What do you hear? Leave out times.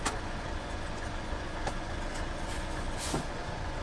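Lorry's diesel engine idling steadily, heard inside the cab.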